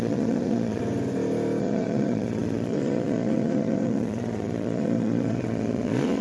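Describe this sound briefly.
Engine of a 150 cc single-cylinder racing underbone motorcycle running at a steady raised idle while it is warmed up before practice.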